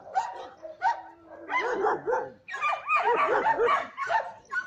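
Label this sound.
dog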